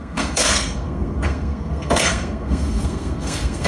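Plastic bowls and containers scraped and dragged across a kitchen countertop by a dog pawing at them: a string of short scrapes, about one a second.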